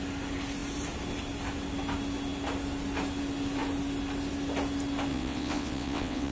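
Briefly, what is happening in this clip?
Ship's machinery running: a steady mechanical hum with one constant drone, and scattered light clicks and knocks over it.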